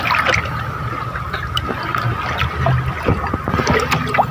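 Water sloshing and dripping as hands work a fishing net in shallow water, with a splash right at the start and scattered small clicks and ticks after it. A faint steady high-pitched hum runs underneath.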